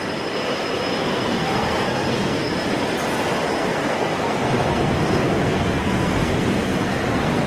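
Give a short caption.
Double-stacked container wagons of a freight train rolling past on curved track, a steady rumble of wheels on rail with thin high squealing tones coming and going over it.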